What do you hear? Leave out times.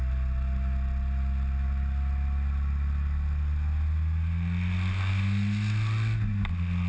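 Kawasaki W650's air-cooled parallel-twin engine running steadily on the move.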